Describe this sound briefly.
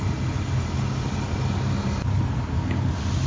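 Hilsa fish frying in mustard paste in a covered frying pan: a steady, muffled sizzle over a constant low hum.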